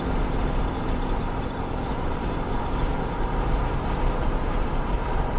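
Steady in-cab noise of a 2003 Dodge Ram 2500 pickup with its 5.9-litre Cummins turbo-diesel cruising at highway speed: engine drone and road rumble, heaviest in the low end.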